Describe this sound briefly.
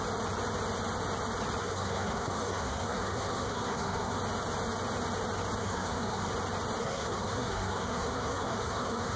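A swarm of thousands of honey bees in flight around a Langstroth hive, their wings making a steady, even hum as the swarm moves into its new home.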